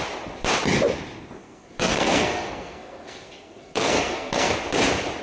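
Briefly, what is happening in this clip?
Aerial fireworks bursting overhead, about nine sharp bangs at uneven intervals, each dying away in a long echo.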